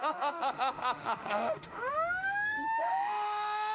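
Japanese fire truck siren sounding. A fast warbling yelp plays over a slowly falling tone, then about two seconds in a new wail rises and holds a steady pitch.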